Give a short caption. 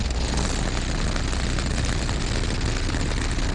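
Racing kart engine running hard at speed, heard close up and loud from a camera mounted on the kart. The note changes briefly a few times along the lap.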